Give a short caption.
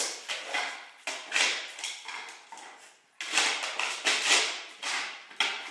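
A small round lid skidding, scraping and clattering across a concrete garage floor as a German Shorthaired Pointer swats and pounces on it with her paws, in repeated, irregular knocks and scrapes.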